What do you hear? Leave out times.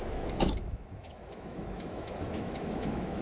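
Car cabin noise while driving on a snowy highway, a steady loud rush with low rumble, broken by a few sharp knocks.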